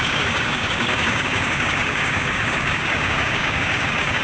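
Single-cylinder diesel engine of a two-wheel walking tractor running steadily.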